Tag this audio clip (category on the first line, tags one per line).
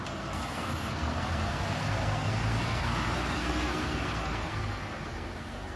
Sound effects > Vehicles
transportation
vehicle
bus